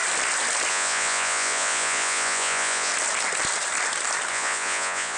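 Audience applauding steadily, the clapping starting to thin out into separate claps near the end.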